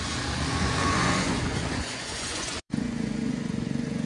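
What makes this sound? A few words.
motorcycle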